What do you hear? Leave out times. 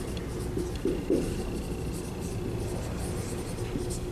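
Dry-erase marker writing on a whiteboard.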